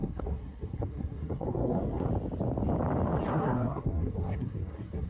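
Wind buffeting the microphone, a low rumble with irregular gusts that swell about three seconds in and then ease off.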